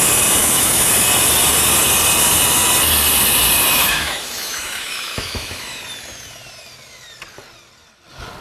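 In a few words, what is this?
circular saw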